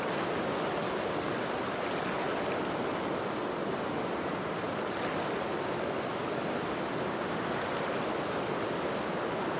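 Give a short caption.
Rushing water of the Ursul, a mountain river, a steady, unbroken flow.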